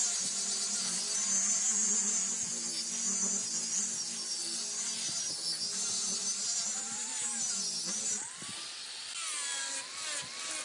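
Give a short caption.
Woodworking tools on wood in several short cuts.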